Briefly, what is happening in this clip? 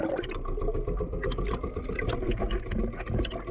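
A fishing boat's engine runs steadily with a fast, even pulse.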